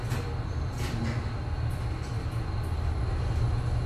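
Hyundai elevator car travelling upward: a steady low rumble, with a couple of faint clicks in the first second or so.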